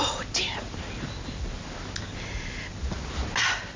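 A man's breathy mouth and breath sounds as he drinks from a glass: short hissy breaths and sips, with a louder breathy exhale near the end.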